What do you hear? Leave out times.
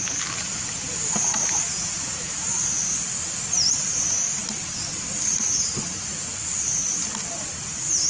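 Steady high-pitched insect chorus, its buzz wavering in a regular pulse, with a few sharp dry crackles.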